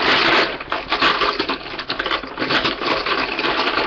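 A loose collection of colouring utensils being rummaged through by hand, a continuous rattle of many small clicks and clatters, loudest just after the start.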